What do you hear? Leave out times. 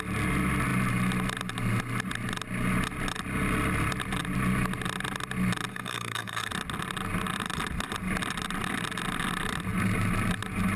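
KTM trail bike engine running on a dirt forest track, heard on board, its revs rising and falling as the throttle is opened and closed.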